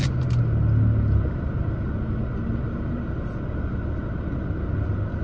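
Steady low rumble inside a car with its engine running, with a few short clicks near the start.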